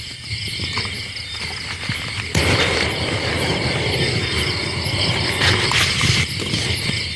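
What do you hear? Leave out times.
Crickets and other insects chirring steadily in a night chorus, with a few sharp clicks and some faint low noises mixed in.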